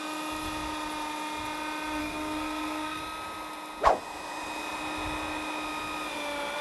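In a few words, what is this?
trim router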